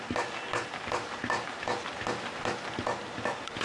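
Metal spoon stirring thick fermented idli batter in a steel vessel, clinking against the sides in a steady rhythm of about two to three clicks a second, over a faint hiss.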